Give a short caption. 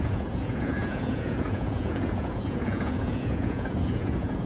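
Union Pacific freight train passing: the steady noise of rail cars rolling along the track, with faint brief high squeals of the wheels now and then.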